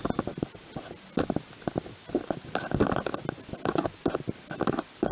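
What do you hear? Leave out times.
Irregular rumbling and knocking handling noise on a body-worn action camera's microphone as the wearer walks.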